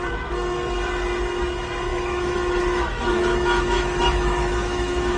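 Several car horns sounding at once in celebration, one long held blast cutting off about three seconds in and starting again straight away.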